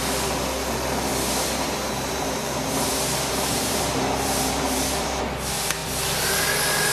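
WEISS WBL290F bench lathe running during a thread-cutting pass, a steady whirring hiss of motor, gears and tool on the work. A low hum drops away about five and a half seconds in.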